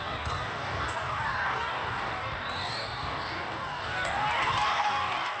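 Volleyball being played on an indoor sport court in a large, echoing hall: scattered ball hits and sneaker squeaks over a steady din of crowd chatter. A louder cluster of squeaks and calls comes about four and a half seconds in, as players go up at the net.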